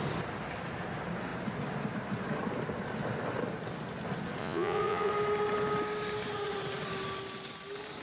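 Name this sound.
steam whistle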